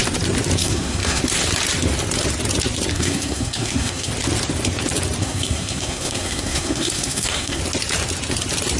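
Wood fire crackling: irregular sharp pops and snaps over a low, steady rumble of the flames, with a cluster of louder pops about one and a half seconds in.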